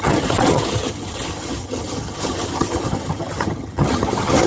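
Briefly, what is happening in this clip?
Thin plastic shopping bag rustling and crinkling as it is opened and handled and things are pulled out of it.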